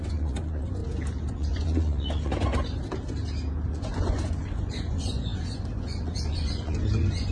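Domestic pigeons in a loft cooing, with wing flaps and rustling as birds shift on the shelves. A steady low hum runs underneath.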